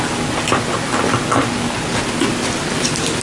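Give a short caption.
Crispy fried chicken being torn apart by hand and eaten: sparse, irregular small crackles and clicks.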